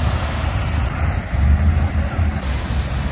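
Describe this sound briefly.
Water fountain splashing in a steady rush.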